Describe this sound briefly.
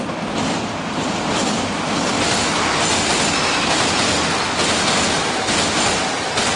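Kintetsu electric train running past over the Yamato River railway bridge, loud, with wheels clattering over the rail joints.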